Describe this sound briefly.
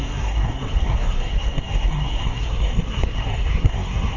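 Outdoor ambience: a steady low rumble with a murmur of distant voices.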